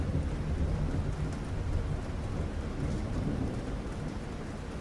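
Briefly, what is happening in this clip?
Steady rain falling throughout.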